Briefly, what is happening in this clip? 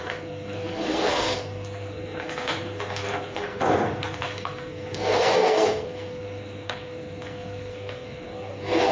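A woman sniffing red chilli powder from a plastic packet to provoke a sneeze.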